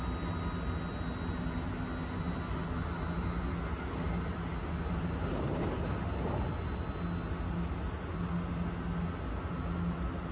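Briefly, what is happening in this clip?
JR West 223 series 2000-subseries electric motor car (MoHa 222, Toshiba IGBT VVVF inverter) running at speed, heard inside the car.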